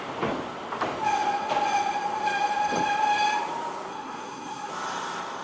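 A train horn sounds one steady note for about two and a half seconds. It is preceded and cut across by a few sharp clacks, about half a second apart, like wheels on rail joints.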